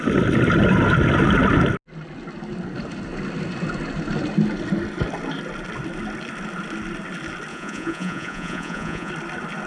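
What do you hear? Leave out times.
Underwater sound of a scuba diver's regulator.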